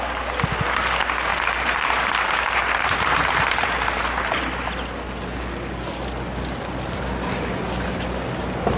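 Congregation applauding, dense clapping that fades away about four and a half seconds in, leaving a steady background hubbub and a low hum.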